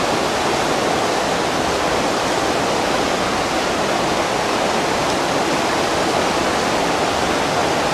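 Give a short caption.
River water rushing steadily over a shallow gravel riffle, a constant even wash.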